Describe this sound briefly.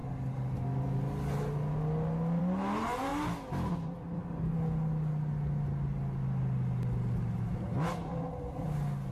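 Lamborghini Gallardo LP560-4's V10 engine through an Armytrix valved exhaust, heard from inside the cabin as the car accelerates.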